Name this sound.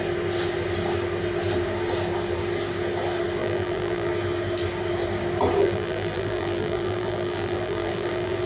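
hand mixing flour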